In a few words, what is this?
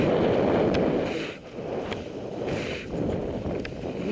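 skis on snow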